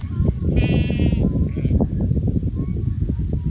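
A single wavering bleat, under a second long, from a herd of sheep and goats, about a second in. A low rumble of wind on the microphone runs under it and is the loudest sound.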